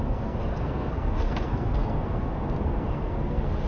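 Steady low rumbling noise, with a couple of faint light clicks about one and a half seconds in.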